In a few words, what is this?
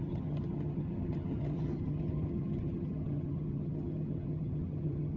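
jet engine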